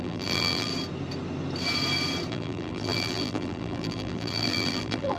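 Cockpit winch on a sailing yacht cranked with a winch handle: four ratcheting, whirring turns about a second and a half apart, over a steady low hum.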